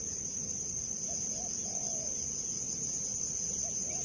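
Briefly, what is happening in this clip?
Insects in the field making a steady high-pitched drone, with faint short chirps repeating irregularly underneath.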